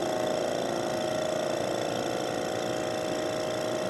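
Laboratory vacuum pump running steadily with a rapid, even buzz, pulling suction on a filter flask for vacuum filtration.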